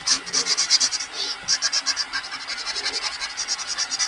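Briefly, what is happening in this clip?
Colored pencil scratching on paper in fast back-and-forth shading strokes, coming in runs with brief pauses between them.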